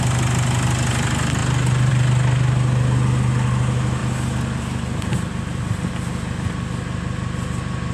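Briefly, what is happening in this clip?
Nissan D40 Navara's 2.5-litre four-cylinder turbo diesel idling steadily.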